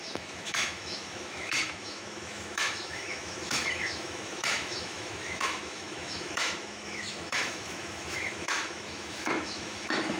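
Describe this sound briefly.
Butcher's cleaver chopping bone-in beef ribs on a round wooden chopping block.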